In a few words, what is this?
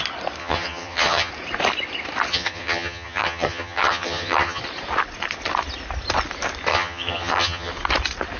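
footsteps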